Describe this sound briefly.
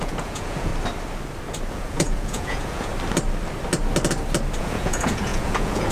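Wind buffeting the microphone and water rushing along the hull of a heeled sailing yacht under sail, with frequent sharp knocks throughout.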